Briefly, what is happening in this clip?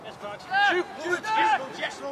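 Players' shouts and calls carrying across an open football pitch, in two bursts, with a few sharp thuds of the ball being kicked.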